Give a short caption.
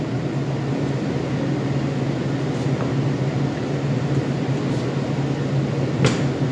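Steady low machine hum, with three short sharp taps of a knife on a plastic cutting board as fat is trimmed from rib steaks.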